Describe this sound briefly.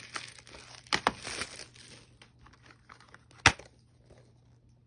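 Plastic shrink wrap on a Blu-ray case being picked at, torn and peeled off.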